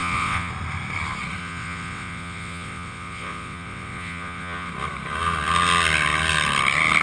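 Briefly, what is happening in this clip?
Motocross dirt bike engine heard from the rider's helmet, revving up and dropping back again and again as the bike accelerates, shifts and rolls off over the track.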